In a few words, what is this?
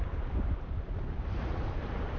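wind and waves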